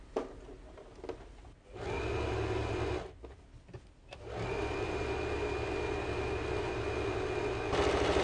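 Usha Janome Fashion Maker electric sewing machine stitching a decorative embroidery pattern. A couple of clicks come first, then the machine runs in two stretches with a pause between, louder over the last two seconds before it stops.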